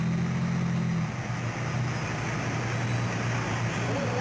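A motor vehicle engine idling with a steady low hum. Its upper tone drops away a little under one and a half seconds in, leaving a lower, steady drone.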